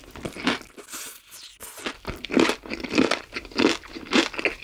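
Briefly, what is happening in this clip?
Close-miked chewing of crispy fried chicken.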